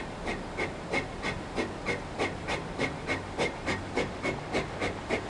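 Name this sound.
steam engine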